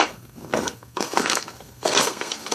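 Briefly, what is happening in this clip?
Plastic XMRE ration bag being torn open and its packets pulled out and handled.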